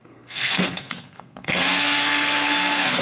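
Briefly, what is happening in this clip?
Cordless power drill/driver unscrewing the retaining screw of an oven thermostat sensor.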